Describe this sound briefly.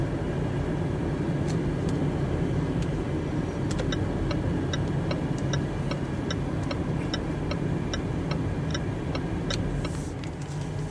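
Road and engine noise inside a moving car's cabin.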